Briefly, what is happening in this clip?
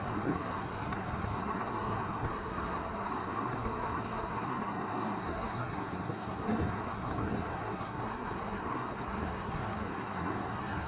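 Triumph Tiger 800 XRt motorcycle cruising at a steady speed.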